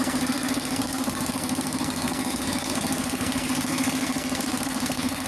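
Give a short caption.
Petrol engine driving an air compressor, running at a steady speed with an even, unbroken hum.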